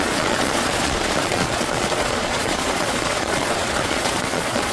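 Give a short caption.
Heavy monsoon rain pouring steadily, with a few sharper taps of single drops striking close by.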